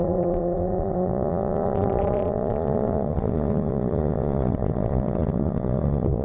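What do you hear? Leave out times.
Turbocharged Toyota 2JZ-GTE straight-six heard from inside the cabin.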